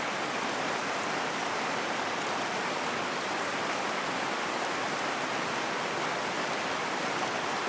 Soundscapes > Nature
Glacial river by the Ujuntor Glacier toe
09/08/25 - Ujuntor Glacier toe, Karakol Valley, Kyrgyzstan Evening recording I made by the Ujuntor Glacier toe in Kyrgyzstan. Tried to capture internal sounds of the glacier itself, but the river flowing out if it overpowererd the recording. Zoom H2N